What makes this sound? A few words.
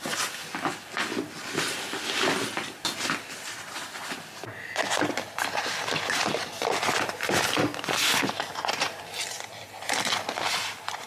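plastic pouch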